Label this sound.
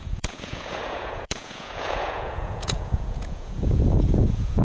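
shotgun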